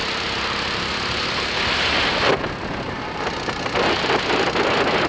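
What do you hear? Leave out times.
Rental kart (Birel N35) running at speed on track, its small engine mixed with heavy wind rush on the microphone.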